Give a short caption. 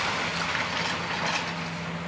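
Hydraulic demolition excavator running with a steady engine drone while its grab tears into a brick building's walls and timber roof, bringing crunching and clattering of breaking masonry and wood at intervals.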